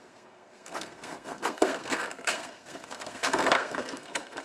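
Clear plastic blister packaging crinkling and crackling as it is flexed and handled: a dense, irregular run of sharp crackles that starts about a second in.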